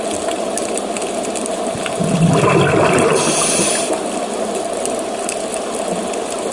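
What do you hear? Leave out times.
Underwater sound picked up through a camera housing: a scuba diver's regulator breathing.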